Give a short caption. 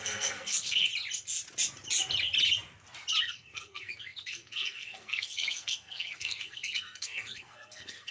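A group of budgerigars chirping and chattering in quick, high warbles almost without a break.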